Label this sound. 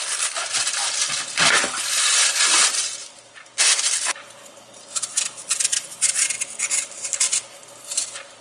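knife cutting apple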